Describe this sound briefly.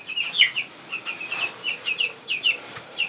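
Three-week-old white speckled Brahma chicks peeping: many short, high chirps, several overlapping, in quick irregular succession.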